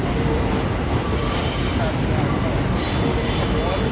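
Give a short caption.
Elevated subway train passing: a steady rumble with wheels squealing on the rails, the squeals coming and going.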